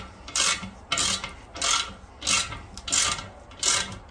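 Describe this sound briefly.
Ratchet wrench tightening a nylon-insert lock nut onto a bench bolt.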